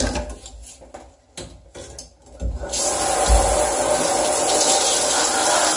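Close rubbing and knocking for the first few seconds, then about three seconds in a handheld shower head starts spraying water, and the spray runs steadily, pattering onto the item in the shower tray.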